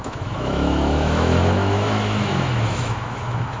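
Honda CBR125's single-cylinder four-stroke engine pulling away, its pitch rising for about a second, then falling back as the throttle eases off.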